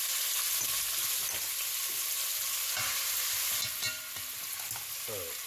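Flour-coated chicken thighs and bacon sizzling steadily in hot olive oil in an enamelled casserole pot, browning at medium-high heat. A few sharp clicks and knocks come as the pieces and the wooden spoon are moved in the pot, with a short scrape near the end.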